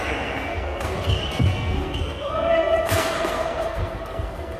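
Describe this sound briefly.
Badminton rally: sharp cracks of rackets striking the shuttlecock at irregular intervals, with dull thuds of players' feet on the court, echoing in a large hall.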